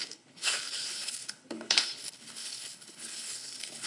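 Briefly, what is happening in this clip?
A hand in a plastic glove tosses and mixes a dry salad of shredded cabbage and crunchy fried bujia on a plate. The glove crinkles steadily and the crisp pieces rustle, with a few sharper clicks.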